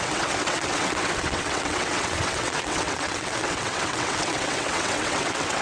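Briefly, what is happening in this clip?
Steady rain falling on bare, tilled earth and surrounding vegetation: an even, unbroken hiss.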